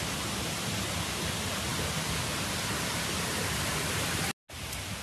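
Steady rushing hiss of falling water from a waterfall. About four seconds in it cuts out completely for a moment, then comes back slightly quieter.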